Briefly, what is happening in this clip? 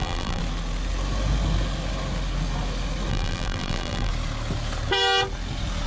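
Mahindra Thar's engine running under load on a rough off-road climb, slowly growing louder, with a few knocks along the way.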